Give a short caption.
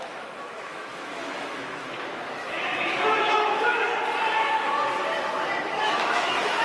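Hockey game in an ice arena: many spectators talking and calling out, with sharp cracks of sticks on the puck and the puck hitting the boards, echoing in the rink.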